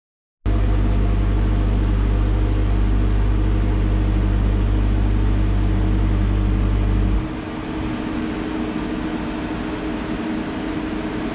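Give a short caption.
FORTIS CNC router's gantry drive motors moving the spindle along the job outline during a framing dry run, with no cutting.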